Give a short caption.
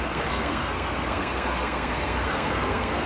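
Steady rain falling, an even hiss with no break.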